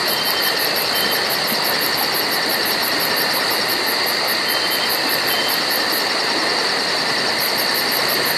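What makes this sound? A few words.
crickets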